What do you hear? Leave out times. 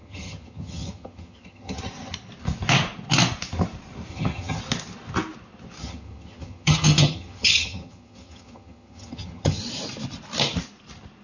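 Knife cutting and scraping through the plastic shrink wrap on a cardboard box, with crinkling film and irregular clicks and knocks as the box is handled and turned over.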